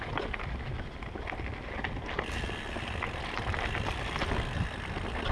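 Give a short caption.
Mountain bike rolling fast down a dirt forest trail: a steady low rumble from the tyres on dirt and roots, with frequent clicks and rattles from the chain and frame over the bumps.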